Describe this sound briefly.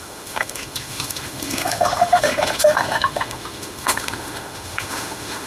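Water poured from a plastic cup into a bamboo tube, splashing and trickling in two spells.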